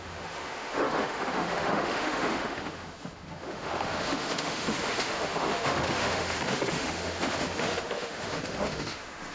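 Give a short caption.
A pickup truck's engine running while its rear pull plow blade scrapes and drags snow across pavement, in two long stretches of rough scraping noise.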